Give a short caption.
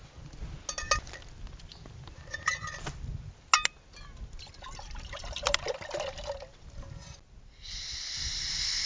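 Backpacking canister stove: light clinks as the stove and pot are handled.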